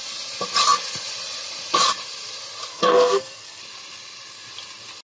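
Vegetables sizzling in a kadai over a wood fire, with three clanks about a second apart as a stainless-steel bowl is set over the pan as a lid; the last clank is the loudest and briefly rings. The sizzle is quieter once the pan is covered and cuts off abruptly about five seconds in.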